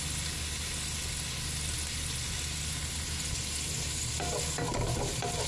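Sliced onions frying in a non-stick pan with a steady sizzling hiss. From about four seconds in, a wooden spoon stirs them, knocking and scraping against the pan several times.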